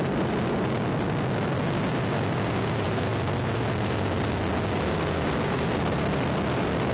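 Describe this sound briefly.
Ariane 5 ECA rocket in ascent: the steady, loud rumble of its two solid rocket boosters and cryogenic Vulcain main-stage engine burning together.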